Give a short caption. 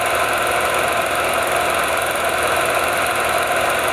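Film projector running: a steady mechanical whir with a fast, even clatter that cuts in abruptly.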